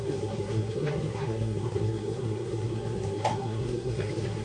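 A person drinking water from a cup: a few faint swallows and small ticks, with one sharper click about three and a half seconds in, over a steady low hum.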